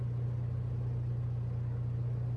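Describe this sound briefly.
Miniature amusement-park train's engine running with a steady low drone as the train rolls slowly.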